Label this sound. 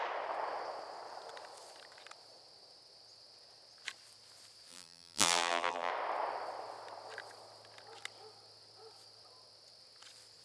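handgun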